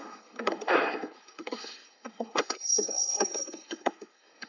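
Computer keyboard being typed on: irregular runs of short keystroke clicks, with a brief thin high tone about halfway through.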